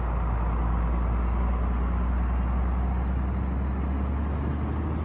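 International vacuum truck's diesel engine running steadily at idle, a deep even hum.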